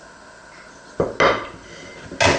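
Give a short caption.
A china plate clattering and knocking as it is handled and set down on a wooden worktop.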